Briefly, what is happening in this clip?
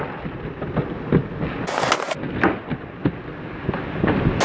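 Skateboards rolling on concrete, with a series of sharp pops and clacks as boards are snapped off the tail and land.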